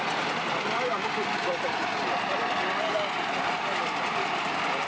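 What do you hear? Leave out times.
An engine running steadily, with people talking in the background.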